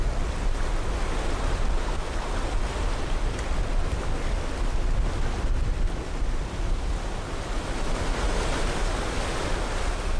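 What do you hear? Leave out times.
Sea surf washing steadily over a rocky shore, with wind rumbling on the microphone.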